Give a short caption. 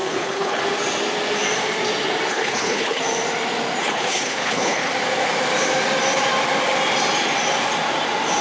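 Saikyō Line electric commuter train pulling out and accelerating past the platform. The whine of its traction motors rises slowly in pitch over the running noise, with a regular high ticking.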